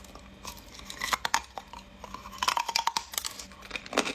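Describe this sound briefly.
Hard clear ice being bitten and chewed: a dense run of sharp, irregular crunching cracks as pieces are broken off a large block and crushed between the teeth. A faint steady hum lies underneath.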